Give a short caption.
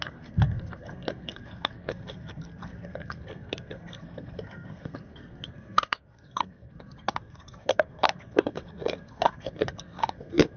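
Close-up biting and chewing of broken baked clay pot shards: rapid, irregular sharp cracks and gritty crunches.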